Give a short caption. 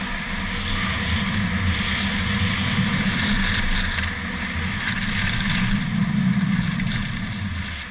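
Wind rushing over a camera microphone during a downhill ski run.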